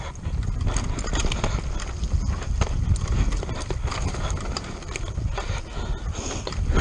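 Mountain bike descending a dirt forest trail at speed: tyres rumbling over roots and ruts, with the chain and frame rattling in many irregular clicks and knocks, a heavier knock near the end.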